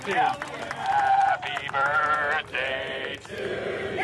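Voices singing a run of held notes that waver in pitch, with short breaks between them.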